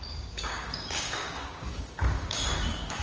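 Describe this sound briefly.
Table tennis rally: a celluloid-type ball clicking back and forth off bats and table in quick succession, with short ringing after many hits.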